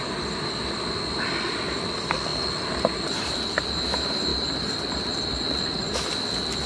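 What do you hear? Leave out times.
Insects chirring in a steady, high-pitched drone, over a noisy background with occasional small clicks and knocks.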